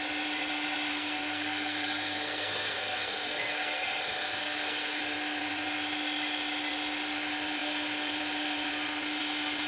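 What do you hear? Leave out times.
CNC router spindle running with a steady whine as its small carving bit cuts a floral relief into a wooden door panel.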